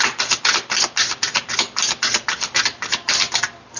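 A deck of tarot cards being shuffled by hand: a quick, even run of papery clicks, about six a second, as cards slip from one hand onto the other. It stops shortly before the end.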